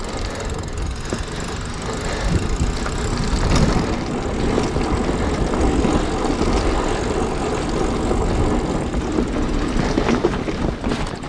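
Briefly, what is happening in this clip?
Mountain bike riding along a dirt forest trail: steady tyre rolling noise on the packed earth.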